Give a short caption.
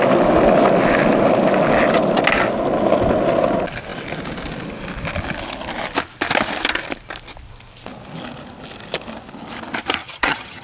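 Skateboard wheels rolling on asphalt.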